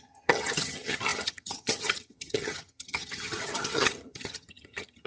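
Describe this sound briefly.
Wooden spoon stirring fried chicken pieces into a thick, wet masala and coconut-milk mixture in a metal pot, squelching and scraping.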